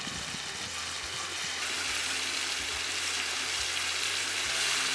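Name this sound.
frying food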